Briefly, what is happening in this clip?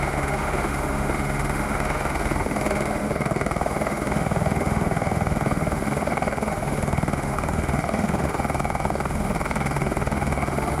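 Single-engine AS350 Écureuil helicopter coming in to land: its rotor and turbine run steadily and grow louder as it nears, hovers and sets down on the pad.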